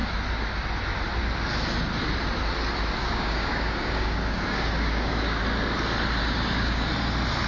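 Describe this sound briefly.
Continuous vehicle and road-traffic noise: a steady low rumble with a rushing hiss over it, with no distinct events.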